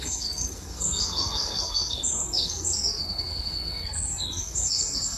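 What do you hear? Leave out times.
Garden songbirds singing faintly.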